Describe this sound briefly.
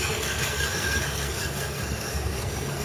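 Electric scale RC crawler trucks driving over grass, their motors and gears whining in wavering pitches over a steady low rumble, with distant voices.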